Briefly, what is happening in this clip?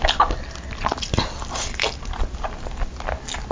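Close-miked chewing of a mouthful of soft, wet khichdi rice.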